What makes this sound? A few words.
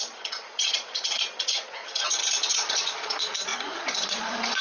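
metal parts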